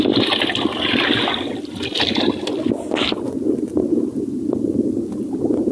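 A freshly caught fish splashing and flopping in a plastic fish crate with a little water, with a few sharp knocks against the crate, the loudest about three seconds in.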